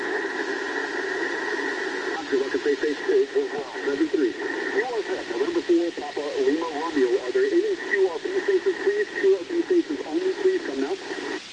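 A distant amateur station's single-sideband voice coming through the speaker of an Icom IC-705 HF transceiver: thin, narrow-band speech over a steady hiss of band noise. The received voice cuts off just before the end.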